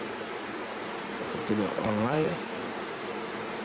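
A steady low hum made of a couple of faint held tones, going on without change. A short spoken word is heard about two seconds in.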